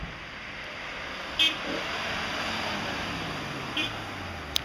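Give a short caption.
Road traffic with a car driving past, its engine note falling steadily as it goes by.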